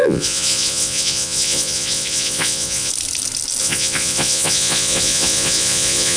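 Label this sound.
water tap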